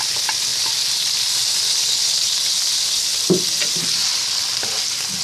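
Canned tuna chunks sizzling steadily in melted butter in a nonstick wok while a wooden spatula stirs them, with two sharp knocks of the spatula on the pan, one about three and a half seconds in and one near the end.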